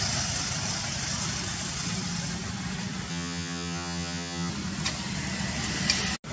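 Steady low outdoor rumble with a hiss over it, like an idling engine or traffic, that drops out for a split second near the end.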